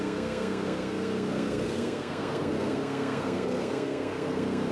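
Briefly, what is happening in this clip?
A small engine running steadily, driving a power sprayer that pumps disinfectant through hoses.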